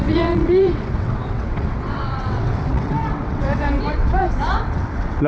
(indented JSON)
{
  "title": "Newhaven, Sussex de l'Est, Royaume-Uni - BINAURAL Arriving at B&B",
  "date": "2013-08-08 23:29:00",
  "description": "BINAURAL RECORDING (have to listen with headphones!!)\nWe are arriving at night at the B&B with our bikes",
  "latitude": "50.79",
  "longitude": "0.05",
  "altitude": "25",
  "timezone": "Europe/London"
}